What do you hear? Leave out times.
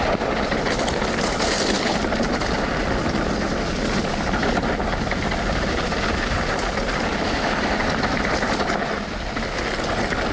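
Steady rush of wind over the microphone of a moving vehicle at speed.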